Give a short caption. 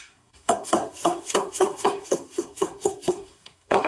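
Rubber mallet knocking on a wooden board: two sharp strikes.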